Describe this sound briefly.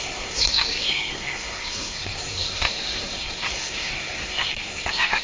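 Several wild birds singing and calling in forest, a busy overlapping mix of short chirps and call phrases, over a steady low rumble of background noise.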